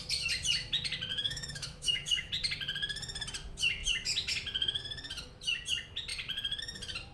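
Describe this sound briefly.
Long-tailed shrike (cendet) singing without pause in a rapid, very sharp chatter of chirps and clicks, mimicking the squabbling calls of fighting tree sparrows, likened to the sound of a sewing machine.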